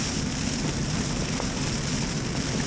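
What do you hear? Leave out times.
Storm wind buffeting the nylon rainfly of an REI Half Dome 2 Plus tent, heard from inside: a steady low rumble with a hiss over it.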